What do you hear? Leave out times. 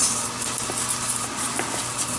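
Leather lace being pulled through the lacing holes of a catcher's mitt.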